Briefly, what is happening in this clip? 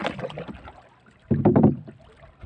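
Wet nylon handline being hauled hand over hand into a small boat, with irregular splashing and dripping of water.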